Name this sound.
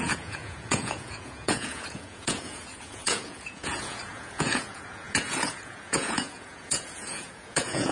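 pick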